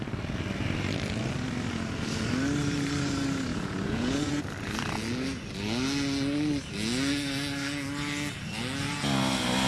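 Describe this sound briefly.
Off-road motorcycle engines revving hard on sand, their pitch climbing through each gear and dropping at each shift, over and over as bikes pass.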